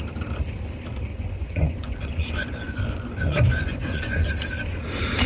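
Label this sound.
scissors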